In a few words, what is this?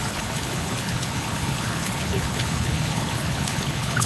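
rain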